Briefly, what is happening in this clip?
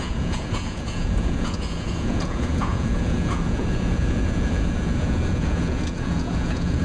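Fried chicken wings being tossed in a stainless steel mixing bowl, with scattered clicks and rattles, over a steady kitchen din with a low hum.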